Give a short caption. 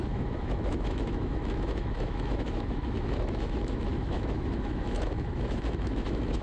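Steady wind rush and road noise on the microphone during a road-bike ride.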